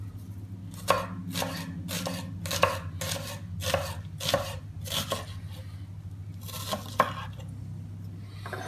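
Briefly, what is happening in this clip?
Large kitchen knife slicing an onion on a wooden cutting board: a series of cuts, each ending in a knock of the blade on the board.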